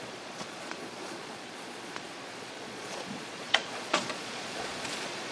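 Footsteps swishing through grass on a forest dirt track over a steady outdoor hiss, with a few light clicks and two sharper ticks about three and a half seconds in.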